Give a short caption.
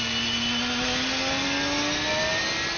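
Porsche race car's engine heard from inside the cabin at racing speed, revs dipping and climbing through corners.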